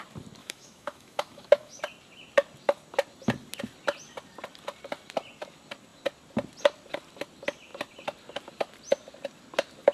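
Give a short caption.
Wooden pestle pounding in a hollow bamboo-tube mortar, crushing shallots, garlic and spices.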